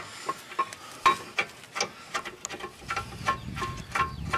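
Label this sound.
bolt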